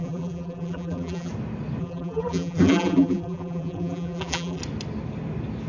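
Metal engine parts clinking as rocker arms are pulled from an open cylinder head and handled. There is one loud clattering knock of metal on metal about three seconds in, then a couple of sharp clicks, over a steady low hum.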